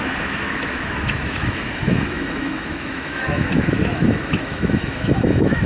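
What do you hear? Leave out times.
Harbour waterside ambience.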